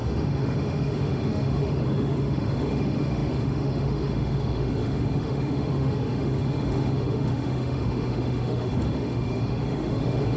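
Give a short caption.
Airliner's engines and rolling noise heard from inside the cabin as the plane slows on the runway after touchdown, a steady loud rumble with a low hum.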